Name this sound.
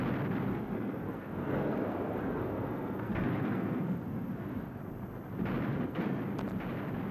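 artillery fire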